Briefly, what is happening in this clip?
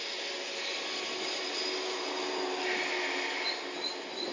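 A JNR 443 series electric inspection car (KuMoYa 443) passing through a station.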